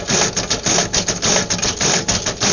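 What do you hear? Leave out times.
Pitney Bowes W700 (Secap 11K) addressing printer feeding and printing postcards: a rapid, steady clatter over a low motor hum.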